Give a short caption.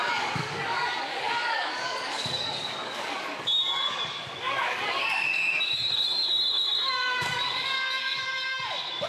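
A volleyball being served and struck during rallies in a large gym, the hits echoing around the hall. Players and spectators call out and chatter throughout.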